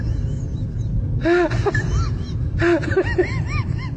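Two breathy gasps, about a second and a half apart, each followed by a quick run of short, high, rising-and-falling vocal squeaks, about five a second near the end.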